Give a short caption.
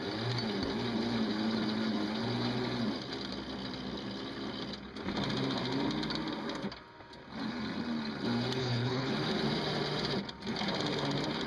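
Small bulldozer's engine running under load while pushing dirt.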